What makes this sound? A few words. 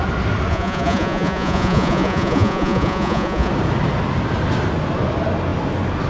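amusement ride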